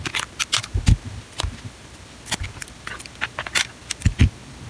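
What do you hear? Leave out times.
Irregular clicks, snips and short scratchy strokes of hands working over a smartphone on a rubber repair mat, as strips of tape are cut and pressed across its newly fitted screen.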